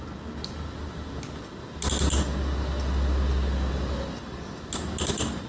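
Computer keyboard keystrokes, heard faintly: a quick run of key taps about two seconds in as a dimension value is typed, then another short cluster of clicks near the end. A faint low hum sits between them.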